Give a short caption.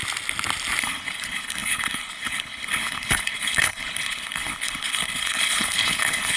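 Steady hiss of a rider sliding through deep powder snow.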